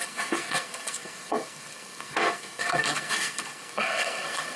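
Hands working a sealed metal ammunition tin, making a series of sharp knocks and clanks against the metal. The loudest knock comes about two and a half seconds in, and there is a short scrape about four seconds in.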